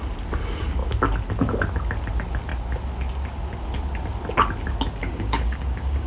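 A person drinking fizzy cola straight from a plastic bottle: faint gulping and liquid sounds with scattered small clicks, one a little louder about four and a half seconds in, over a low steady hum.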